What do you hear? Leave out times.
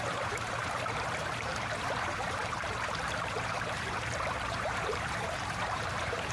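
Steady rush of running water, like a stream or waterfall, with a fine bubbling texture.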